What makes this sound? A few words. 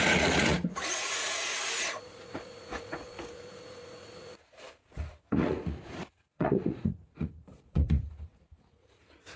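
impact driver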